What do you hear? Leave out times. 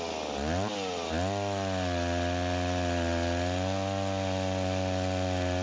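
Vintage Stihl S10 two-stroke chainsaw sawing through a log at full throttle.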